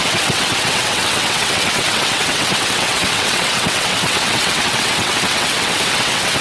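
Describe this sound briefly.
Supercharged V8 drag-racing engine of the 'Havoc' car running a steady, loud warm-up idle in the pits, its rapid firing pulses making a dense, unbroken crackle.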